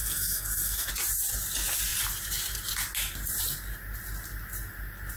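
A sheet of printed paper being folded and its creases pressed flat by hand on a tabletop: rustling and crinkling, with a few sharp ticks, two of them close together about three seconds in.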